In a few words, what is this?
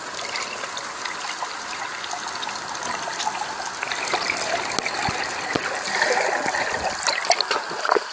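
water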